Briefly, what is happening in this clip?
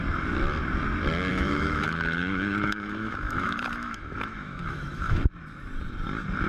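Motocross bike engine heard on board under hard riding, revving up again and again as it climbs through the gears.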